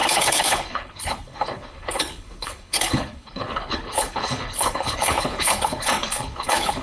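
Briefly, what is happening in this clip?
Irregular scraping and clicking of a stiff wire being worked through a hole in a car's sheet-metal firewall.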